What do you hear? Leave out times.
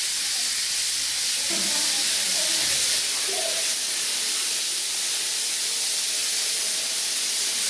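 Steady hiss of a running shower.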